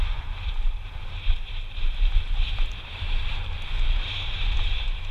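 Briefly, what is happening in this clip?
Wind buffeting a head camera's microphone as a mountain bike runs fast down a rough dirt trail. A steady low rumble is overlaid with a constant high hissing whirr.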